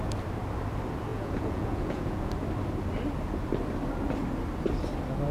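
Diesel multiple unit running in the distance, a steady low rumble as the train moves away down the line.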